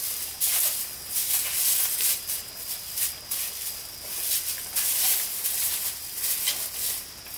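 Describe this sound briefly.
Food-prep handling sounds.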